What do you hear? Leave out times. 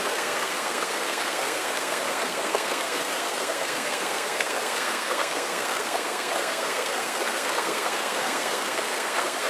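Shallow rocky stream flowing over stones and small riffles: a steady, even rush of running water.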